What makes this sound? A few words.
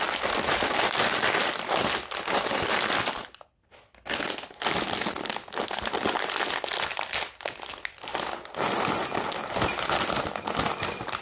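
plastic bag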